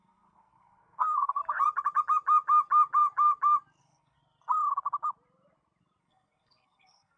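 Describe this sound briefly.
Zebra dove (perkutut) singing loudly.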